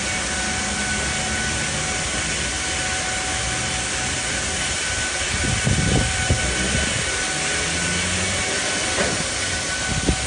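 Oasis XP in-bay automatic car wash spraying pre-soak onto an SUV from its moving nozzle arm: a steady hiss of spray over a faint steady whine, with a few low thumps about five and a half seconds in and again near the end.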